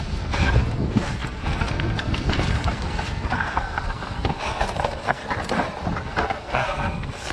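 Commencal Meta Power electric mountain bike descending a dirt singletrack: tyres rolling over dirt and roots with a continuous low rumble, and the chain and frame rattling with frequent knocks. Wind buffets the camera microphone.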